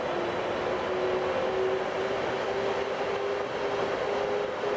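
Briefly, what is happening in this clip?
A pair of ČD electric locomotives, the lead one class 150, hauling an express train past with a loud steady rush of running gear and motors.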